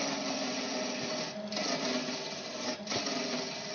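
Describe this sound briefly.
Wood lathe spinning a large glued-up wood blank while a hand-held turning chisel cuts into it.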